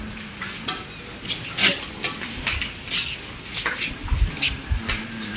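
Goats shifting about in a pen: faint, scattered light clicks and rustles at irregular intervals.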